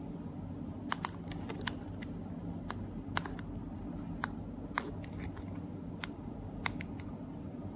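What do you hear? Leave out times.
Plastic buttons of a four-button cloning key-fob remote clicking as they are pressed.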